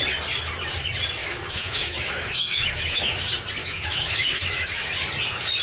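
A flock of cockatiels chirping and calling over one another, many short high calls overlapping without a break.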